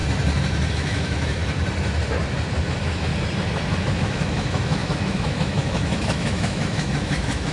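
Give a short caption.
Freight train cars rolling steadily past on the rails: a continuous low rolling noise of steel wheels on track from a long mixed consist of hoppers, boxcars, tank cars and centerbeam flatcars.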